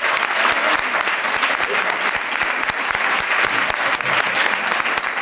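Audience applauding: dense, steady clapping from the spectators.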